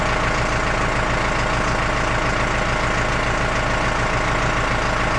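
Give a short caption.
Massey Ferguson 2435 tractor's diesel engine idling steadily.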